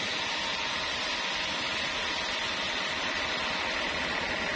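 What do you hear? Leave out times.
Homemade band sawmill running steadily, its blade cutting lengthwise through a curved teak log.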